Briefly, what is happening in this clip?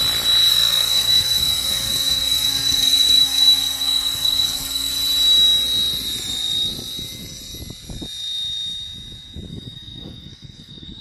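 Compass 7HV electric RC helicopter spooling up.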